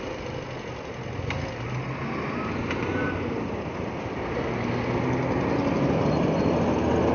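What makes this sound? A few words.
motorcycle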